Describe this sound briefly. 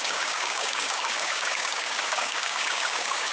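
Shallow creek running steadily over rocks: an even rush of water with small splashes scattered through it.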